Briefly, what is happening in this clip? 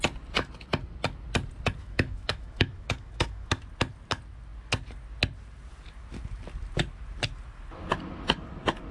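Small handsaw sawing a row of stop cuts across a birch spoon blank in quick back-and-forth strokes.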